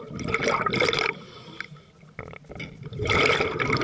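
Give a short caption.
Scuba diver breathing through a regulator underwater.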